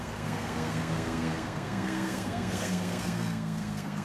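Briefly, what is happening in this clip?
Road traffic running past steadily.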